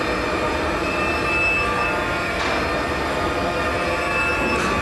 Symphony of Groans, Spreepark abandonned fun fair
Ghosts in the former East Berlin fun fair now derelict and overgrown. The magnificent and colourful big wheel is turning. How I don know - maybe wind, maybe a test of old machinery. The whole ground is private and enclosed but there are inviting holes in the fencing
Berlin, Germany, 10 December 2011, 13:45